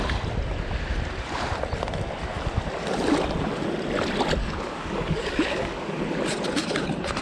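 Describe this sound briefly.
Wind noise on the microphone over small waves lapping at a sandy river edge.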